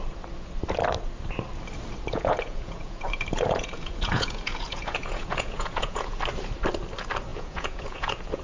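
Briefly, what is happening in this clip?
Close-miked chewing and wet mouth sounds of a person eating pork sausage.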